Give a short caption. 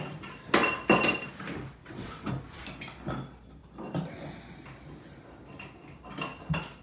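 Steel shim plates clinking and clanking against each other as they are stacked on a foundation pier to raise the foundation: rapid ringing metallic knocks in clusters.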